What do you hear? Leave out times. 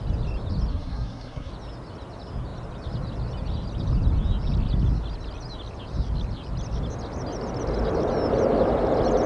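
Open-air ambience with wind rumble and a steady chatter of birds chirping.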